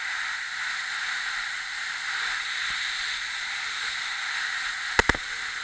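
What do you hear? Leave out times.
Bobsleigh runners hissing over the ice, with rushing wind on a helmet-mounted camera, a steady loud scraping rush.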